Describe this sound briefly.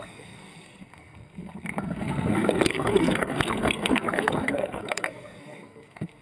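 Scuba diver's breathing heard underwater.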